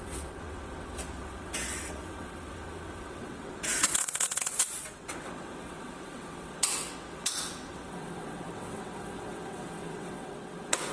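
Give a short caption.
MIG welder tacking the sheet-steel door sill: short bursts of welding crackle.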